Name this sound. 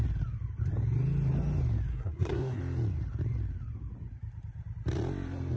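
motorcycle engine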